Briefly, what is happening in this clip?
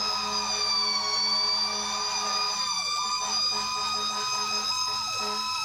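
Fire engine sirens sounding continuously while the truck drives, heard from the cab.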